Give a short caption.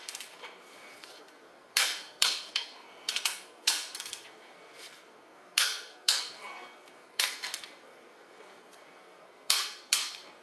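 Click-type torque wrench clicking over at its set torque as the main bearing cap stud nuts on a Chrysler 440 block are brought to 80 ft-lb. The wrench gives a series of sharp metallic clicks in groups of two or three, with short pauses while it is moved from nut to nut.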